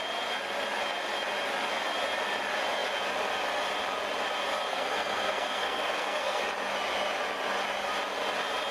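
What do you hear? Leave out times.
Electric rotary polisher running steadily, its foam buffing pad spinning on car paintwork to cut back a scratch with compound; a steady, unchanging motor whine.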